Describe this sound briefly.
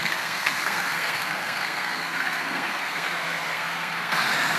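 HO scale model ALCO PA-1 diesel locomotive and its passenger cars running on the layout's track: a steady whirring hiss of the small motor and wheels rolling on the rails, with a few faint clicks.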